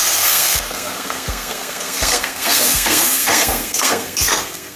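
Water hitting hot oil and spices in a metal kadai sizzles briefly, then a metal spatula scrapes and stirs the masala against the pan in a run of quick strokes.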